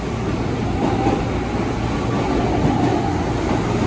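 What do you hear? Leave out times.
CAF Series 7000 electric multiple unit pulling out of the station and running past.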